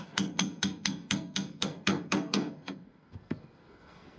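About eleven quick hammer blows on steel, roughly four a second, each ringing metallically, then a couple of lighter knocks. The blows are aimed at a stuck part of a Fendt tractor's trailer-hitch mounting that has not budged.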